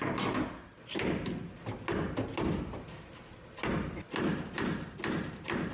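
Repeated hammer blows on a steering shaft, about two a second with a short lull a little past the middle, each knock ringing briefly. The blows drive a collapsed Jeep Cherokee XJ steering shaft back up into the steering column.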